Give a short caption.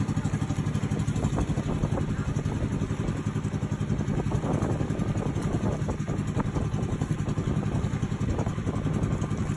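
Boat engine running steadily at cruising speed, an even low drone that does not change pitch.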